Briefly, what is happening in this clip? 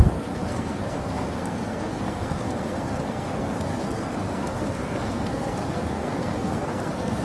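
Steady rain falling, an even hiss without pauses.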